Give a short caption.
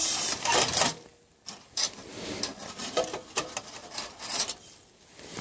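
Irregular bursts of rustling, crinkling and light clattering.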